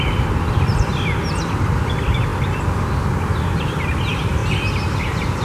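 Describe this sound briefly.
Birds chirping outdoors, many short high calls scattered throughout, over a steady low rumble.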